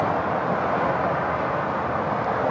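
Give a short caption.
Strong wind rushing steadily across the microphone.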